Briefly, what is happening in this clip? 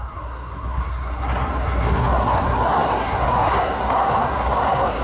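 Red electric express train passing close at speed.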